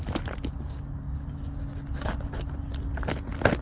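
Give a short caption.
A hen-of-the-woods mushroom wedged against a tree being pulled and torn at: scattered crackles, snaps and rustles.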